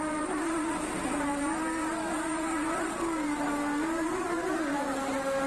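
Light helicopter with a ducted tail rotor running on the ground just after landing: a steady drone whose pitch wavers up and down.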